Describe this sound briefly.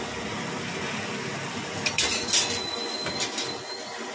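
Hand mixing a crumbly mixture in a stainless steel bowl: steady scraping and rustling against the steel.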